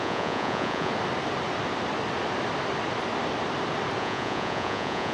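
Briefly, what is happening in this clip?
Steady rush of falling water from Cullasaja Falls, a 200 ft cascade.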